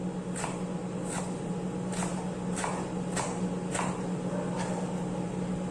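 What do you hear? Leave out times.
Kitchen knife dicing peeled apples on a wooden cutting board: about ten sharp knocks of the blade striking the board, irregularly spaced, over a steady low hum.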